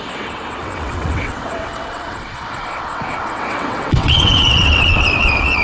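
Fireworks display: a low rumble, then about four seconds in a shell launches with a sharp bang and climbs with a loud whistle that falls steadily in pitch, over continued low rumbling.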